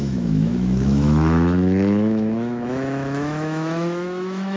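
Level crossing barrier mechanism's motor whining as the barriers lift. Its pitch dips briefly just after the start, then climbs slowly and steadily, while a low rumble fades out about two seconds in.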